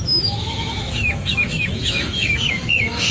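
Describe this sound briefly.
Small birds chirping in quick, repeated calls over steady low outdoor background noise.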